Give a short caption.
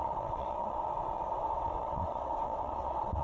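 Steady background hiss, with a few light clicks and taps as a smartphone and its cardboard box are handled.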